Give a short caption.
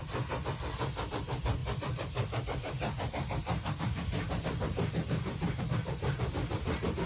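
Vehicle running noise with a fast, even beat over a low rumble and a steady hiss.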